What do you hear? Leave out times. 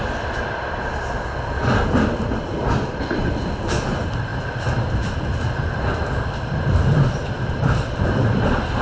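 A passenger train running on the rails, heard from inside the carriage.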